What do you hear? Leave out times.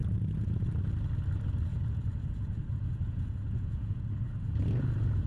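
Vehicle engine running steadily under way, a loud low rumble that rises and falls a little with the throttle.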